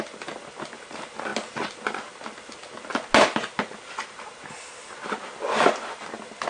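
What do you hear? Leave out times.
Scattered clicks and rustles of a doll's toy packaging being handled and worked with scissors.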